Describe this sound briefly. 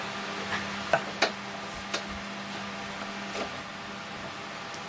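Scattered clicks and knocks of a steering rope being fed through small brass pulleys on a wooden board.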